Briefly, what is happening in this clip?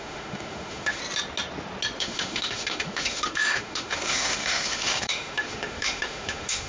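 Irregular clatter of utensils and kitchenware: sharp clinks, knocks and scrapes against pots and dishes, coming in quick clusters with short pauses between.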